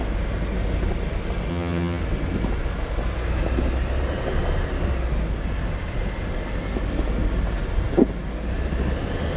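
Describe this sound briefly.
Jeep Wrangler JL driving slowly over a rough dirt trail: a steady low rumble of engine and tyres on the dirt.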